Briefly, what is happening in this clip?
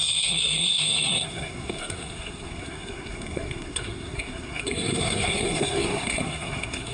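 A scuba diver breathing underwater through a regulator.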